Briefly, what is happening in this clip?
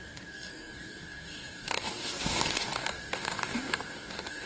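Handling noise while a small yellow perch is unhooked: faint clicks over a quiet steady background.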